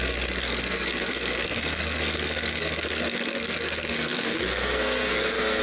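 A motor running steadily, engine-like, with a low rumble that drops out for a few seconds in the middle.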